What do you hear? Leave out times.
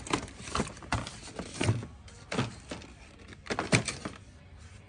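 A string of irregular knocks and clicks, a dozen or so.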